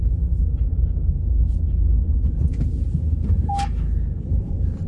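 Wind buffeting the microphone: a steady low rumble. A brief high squeak comes about three and a half seconds in.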